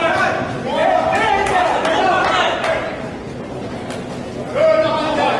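Spectators' and coaches' voices calling out in a reverberant sports hall during a boxing bout, dying down in the middle and rising again about four and a half seconds in, with a few faint sharp knocks in the quieter stretch.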